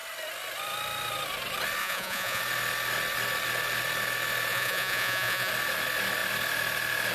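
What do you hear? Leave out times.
Cordless drill spinning a sanding drum inside the hollow of a totara wood bowl, sanding it out.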